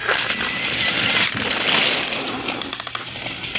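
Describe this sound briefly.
Battery-powered toy train running on plastic track: a small electric motor whirring and plastic wheels clattering.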